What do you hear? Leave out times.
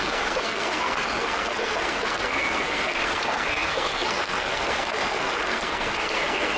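Shallow woodland stream running over rocks: a steady rush and babble of water.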